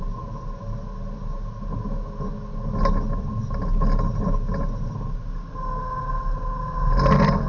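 Hyundai Avante race car heard from inside the cabin at full throttle, the engine revving up through third gear to about 6,500 rpm, then in fourth, over a steady high whine and road rumble. Several short knocks come mid-way and a louder one near the end.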